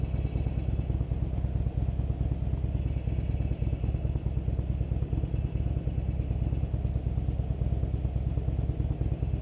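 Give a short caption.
2004 Harley-Davidson Sportster 883 Custom's air-cooled 883 cc V-twin idling steadily while the bike stands at a stop.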